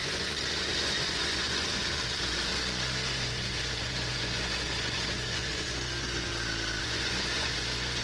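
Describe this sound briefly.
Kawasaki ZX-10R inline-four engine running low and steady as the bike rolls along at low speed.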